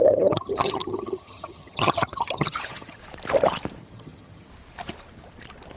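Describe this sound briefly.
Lake water sloshing and splashing around a camera's underwater housing at the surface, in irregular bursts.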